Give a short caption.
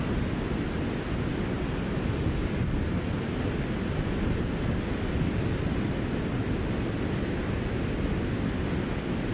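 Steady, even rushing of the Big Sioux River's waterfalls and rapids, strongest in the low range.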